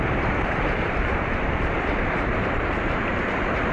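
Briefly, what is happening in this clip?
Surf breaking and washing up a sandy beach, a steady rushing noise, with wind rumbling on the microphone.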